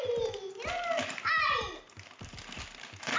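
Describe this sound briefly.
A young child's voice, exclaiming and chattering, with the crinkle of a plastic bag as hula hoop tube sections are pulled out of it.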